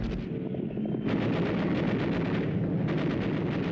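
Anti-aircraft machine-gun fire in a rapid, continuous stream of shots over a low rumble, as a warship is attacked from the air.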